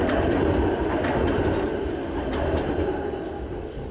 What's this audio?
Sound effects > Vehicles
Tram00044195TramPassing
Audio of a tram passing nearby. Recording was taken during winter. Recorded at Tampere, Hervanta. The recording was done using the Rode VideoMic.
city, field-recording, tram, tramway, transportation, vehicle, winter